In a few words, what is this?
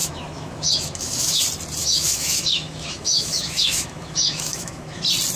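bird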